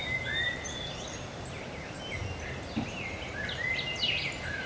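Birds chirping faintly, a scatter of short whistled calls and sliding notes over a steady background hiss, with a soft tap about three seconds in.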